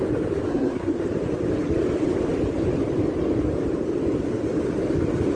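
Shallow surf washing and foaming, with a steady, ragged wind rumble on the microphone.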